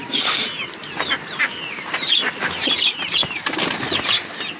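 Two pigeons fighting: short bursts of wing flapping and wing slaps, the strongest about half a second in, with scattered small clicks and scuffles.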